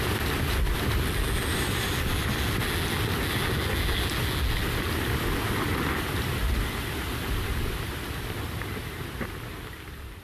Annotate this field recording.
underwater sound flow in river Sventoji. hydrophone recording.